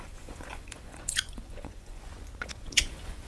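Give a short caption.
Close-miked eating sounds: biting and chewing chicken wing meat off the bone by hand, with many irregular sharp smacks and clicks of lips and teeth and a few longer, hissier mouth sounds.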